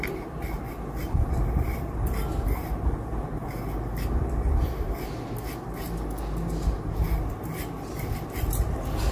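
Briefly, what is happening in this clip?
Kitchen knife paring the skin off raw potatoes: many short scraping strokes, over a steady low hum.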